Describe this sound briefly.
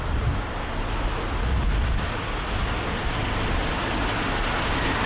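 A train running through a station.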